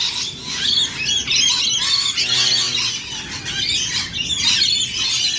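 A flock of parrots, rainbow lorikeets, calling with dense shrill chatter throughout. A nylon-string classical guitar rings briefly about two seconds in.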